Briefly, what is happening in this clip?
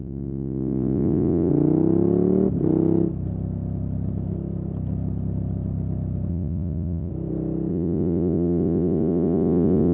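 KTM 1290 Super Adventure S's V-twin engine through a Wings aftermarket exhaust, pulling up through the gears with short breaks at each shift.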